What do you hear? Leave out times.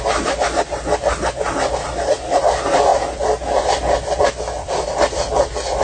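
Fingertips rubbing wet paper on a gel-medium image transfer, a faint, irregular scratchy scrubbing as the soaked paper layer is rubbed away to reveal the print underneath.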